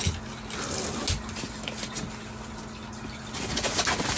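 A small dog moving about in a folding wagon's fabric bed: its paws scrabble and rustle on the fabric, with two sharp knocks in the first second and a half and more rustling near the end.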